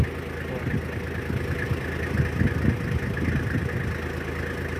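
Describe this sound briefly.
Vehicle engine idling with a steady low hum, with scattered short knocks and faint voices.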